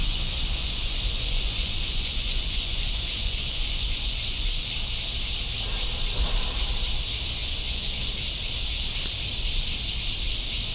洪圳路, Pingzhen Dist., Taoyuan City - Cicadas
Cicadas, Factory sound, traffic sound, Binaural recordings, Sony PCM D100+ Soundman OKM II